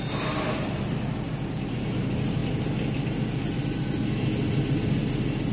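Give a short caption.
ALCX52Y CNC turn-mill lathe cutting a spinning workpiece under flood coolant: a steady machine hum of spindle, coolant and cutting noise.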